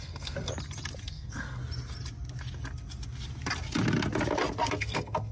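Plastic clips and trim in a car's engine bay clicking and rattling as they are handled and pulled free, with a quick run of sharp clicks and knocks about three and a half seconds in. A low steady hum runs underneath.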